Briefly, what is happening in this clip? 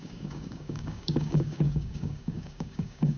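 A leather baseball glove being handled and rubbed over with conditioner on a wooden tabletop. A rising rubbing noise comes first.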